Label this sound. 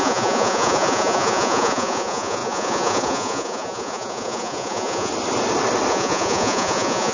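forge fire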